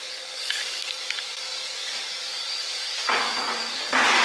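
Handling noise of a steel rear axle beam at a bench vise: a few light clicks, then two short scraping rushes near the end, the second the louder, over faint workshop hum.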